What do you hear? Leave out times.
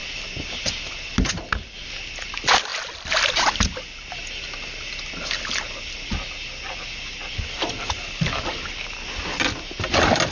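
Irregular splashes and sloshing water as a gar, struck by a bowfishing arrow, thrashes at the surface on the line.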